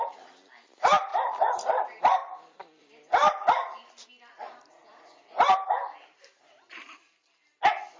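Dog barking in short loud bursts about every two seconds, one of them a quick run of several barks in a row.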